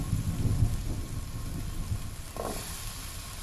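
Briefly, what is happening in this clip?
A few sharp knocks.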